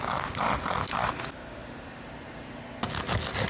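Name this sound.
bread crust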